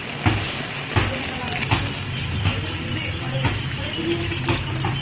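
Coconut milk poured from a plastic measuring cup into a wok of simmering stingray stew, over the steady bubbling of the hot pan, with a few soft knocks.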